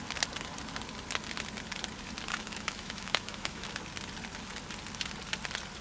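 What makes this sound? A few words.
rain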